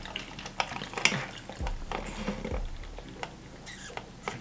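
Drinking through a straw from a foam cup: quiet sipping with a scattering of small clicks.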